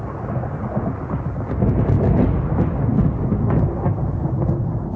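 Thunder rumbling and crackling over a steady hiss of rain, with sharp cracks and the loudest rumble about one and a half to three seconds in.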